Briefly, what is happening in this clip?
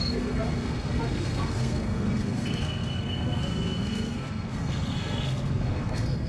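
Busy street ambience: a steady low rumble of road traffic under people talking nearby.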